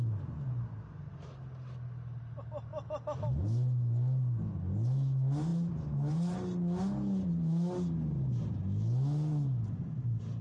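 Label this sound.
car engine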